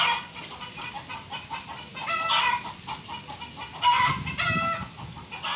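Chickens clucking, a series of short pitched calls, the loudest about four seconds in.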